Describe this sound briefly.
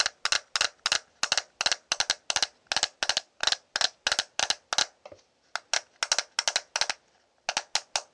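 Fingernails on a clear plastic Canmake compact case: three short stretches of scratching.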